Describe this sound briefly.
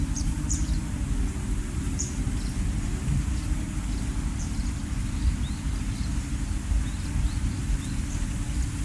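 Riverside outdoor ambience: a steady low rumble of background noise.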